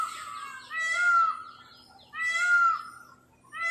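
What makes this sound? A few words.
animal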